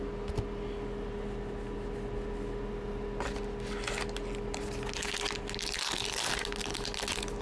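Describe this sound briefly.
A Magic.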